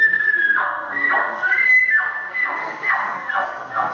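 A contestant blowing a game call that imitates a wild animal: a long, high, whistle-like note that sags slightly in pitch, then a run of shorter, raspy calls about every half second.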